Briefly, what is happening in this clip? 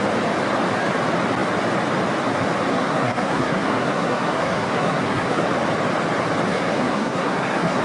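Mountain stream rushing over rocks: a steady, unbroken wash of flowing water.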